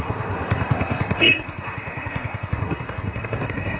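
Motorcycle engine running with a rapid, even train of firing pulses while the bike rides along; a short high beep cuts in about one and a half seconds in.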